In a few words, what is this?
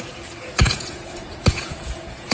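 mattock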